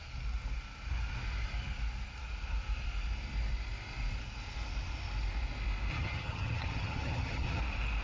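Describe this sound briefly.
Motorcycle ridden through city traffic, heard from the rider's seat.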